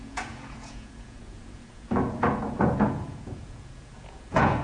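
Knocks and clatter from the sheet-metal access panel of an air compressor's cabinet being handled: a small click, a few knocks about two seconds in, and one loud thump about four and a half seconds in.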